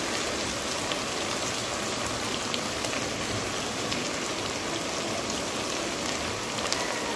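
Sliced onions frying in hot oil in an aluminium pressure cooker, a steady sizzle with scattered crackles, the onions almost golden and ginger-garlic paste just added.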